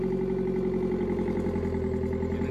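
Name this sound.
diesel engine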